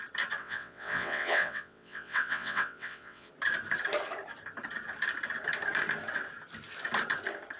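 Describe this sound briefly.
Irregular clicks, taps and scrapes of something handling and brushing against the camera, close to its microphone.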